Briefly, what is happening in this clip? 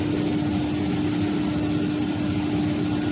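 Plastic pipe cutting machine on an extrusion line running with a steady hum.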